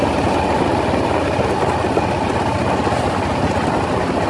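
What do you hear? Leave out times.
Yamaha XT660's single-cylinder engine running steadily as the motorcycle rides along a loose gravel road, heard from the rider's position with rushing wind noise mixed in.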